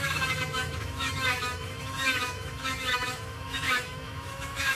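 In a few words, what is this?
hand saw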